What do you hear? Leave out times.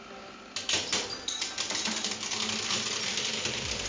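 A 100-ton hydraulic press crushing a stack of white plates.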